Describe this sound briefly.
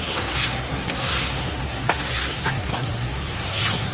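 Hands rummaging through wet mud and dead leaves in a woven bamboo basket: irregular rustling and wet squelching, with a couple of sharp clicks. A steady low hum runs underneath.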